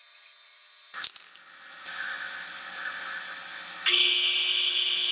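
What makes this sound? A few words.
metal lathe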